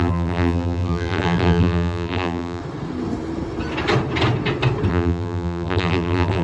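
CAT tracked hydraulic excavator running, its diesel engine making a steady low rumble. Irregular metal clanks and knocks from the bucket and boom linkage come as it scrapes and pulls soil, several in clusters about a second in, around four to five seconds in, and near the end.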